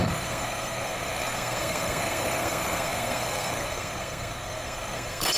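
Handheld propane torch lit and burning with a steady hiss, heating lead jig heads before they are dipped in powder paint. A short, sharp clatter near the end.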